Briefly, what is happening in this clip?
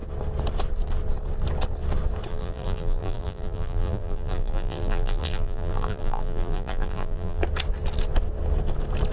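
Close-miked eating: a person biting into and chewing grilled corn with meat, with many small wet clicks and crunches. A steady low hum runs underneath.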